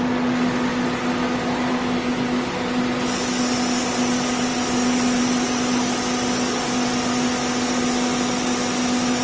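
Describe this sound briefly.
CMS 5-axis CNC router running a program, a steady machine hum with one strong low tone and its overtones.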